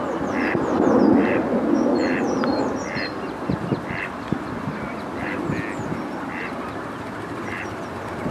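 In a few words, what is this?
duck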